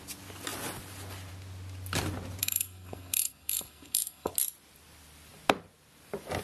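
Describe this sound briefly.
Socket ratchet working the engine oil drain plug loose on a scooter.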